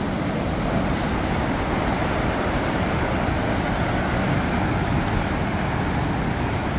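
Steady rushing outdoor noise, even in level throughout, with a few faint crackles about one and a half seconds in and near the end.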